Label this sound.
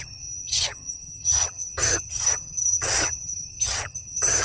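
owl chick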